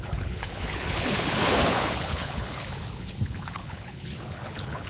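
Shallow sea water washing around the hull of a moored wooden outrigger boat, with wind rumbling on the microphone; the water swells louder about one and a half seconds in, then eases off.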